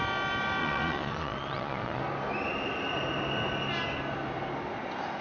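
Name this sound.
horn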